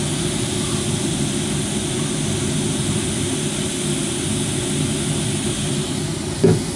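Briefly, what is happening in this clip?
Hot air rework station blowing a steady hiss of hot air onto a MOSFET to reflow its solder onto a laptop motherboard.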